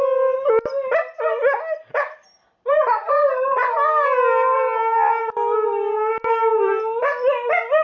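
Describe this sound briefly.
Siberian husky howling: long drawn-out howls that waver and slide in pitch, broken by a few short pauses.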